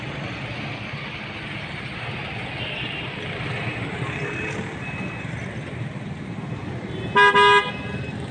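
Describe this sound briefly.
Steady road traffic noise from cars and motorcycles.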